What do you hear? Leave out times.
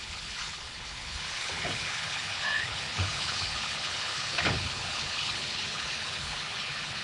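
Steam hissing steadily from the open cylinder drain cocks of an LNER Class J72 tank engine, with a few short knocks in between.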